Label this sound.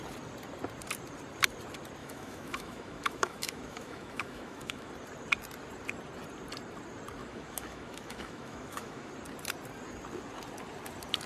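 beetle shell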